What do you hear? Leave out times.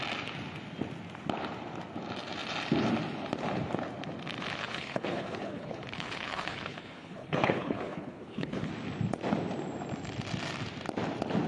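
Fireworks and firecrackers going off all around without a break: a steady mass of bangs, pops and crackle.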